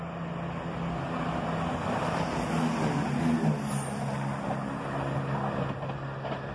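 Diesel passenger train passing close along a station platform: engine drone and wheel-on-rail rumble build up, peak as it goes by about two and a half to three and a half seconds in, then drop slightly in pitch.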